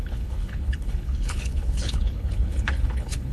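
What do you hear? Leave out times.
Close chewing of a lettuce salad: many short crisp crunches and clicks scattered irregularly, over a steady low hum.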